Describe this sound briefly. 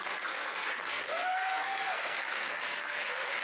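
Audience applauding.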